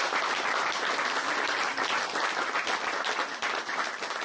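Audience applause, a dense spread of many hands clapping, beginning to die down near the end.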